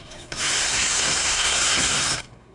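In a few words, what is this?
power drill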